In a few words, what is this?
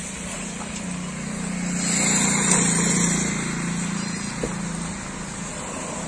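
vehicle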